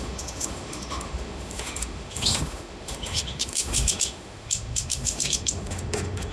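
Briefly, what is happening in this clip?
European goldfinches calling in a cage.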